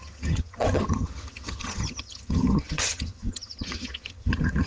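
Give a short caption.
Ewe licking and nuzzling her newborn lamb, a run of short, low sounds through the whole stretch.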